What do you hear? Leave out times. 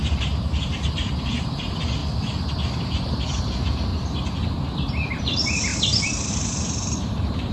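Wild birds chirping and calling.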